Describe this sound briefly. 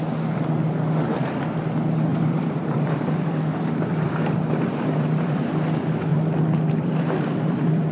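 Boat engine running with a steady hum, under a constant rush of wind and water noise on the microphone.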